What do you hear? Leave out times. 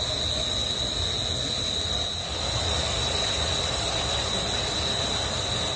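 Sugar syrup boiling in an aluminium kadai on a gas stove, a steady hiss and bubbling as the chhena balls for rasmalai go in, with a thin steady high-pitched whine behind it.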